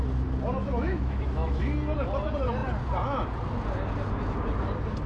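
A steady low motor hum with indistinct voices talking over it.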